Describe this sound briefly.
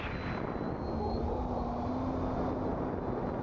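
TBS Discovery quadcopter's electric motors and propellers humming steadily in flight, heard from the GoPro it carries, over wind noise on the microphone.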